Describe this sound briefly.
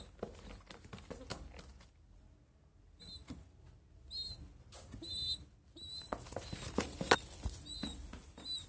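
Young pigeons (squabs) peeping: a dozen or so short, high squeaks in irregular runs.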